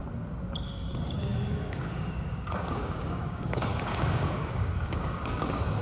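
Badminton play on a sports-hall court: a short high squeak about a second in, then several sharp racket-on-shuttlecock hits from about three seconds in, over a steady low hum.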